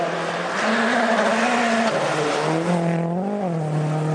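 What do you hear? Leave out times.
Rally cars at full throttle on snow-covered forest stages, one after another.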